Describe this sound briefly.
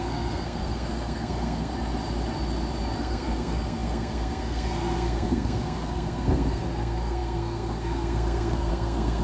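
Heavy diesel engine of earth-moving machinery running steadily with a deep rumble.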